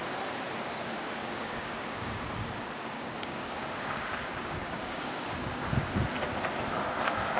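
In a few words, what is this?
car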